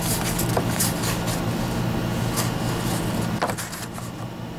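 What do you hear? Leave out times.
Steady low hum with a few light clicks.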